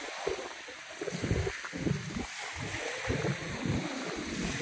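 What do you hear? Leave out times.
Small waves splashing and lapping at a beach shoreline, with indistinct voices of people nearby.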